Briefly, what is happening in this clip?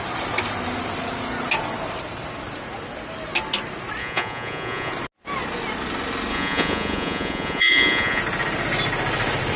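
Street traffic: motorbikes and other vehicles going by.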